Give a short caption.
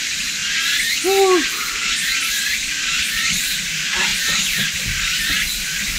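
A hiker panting.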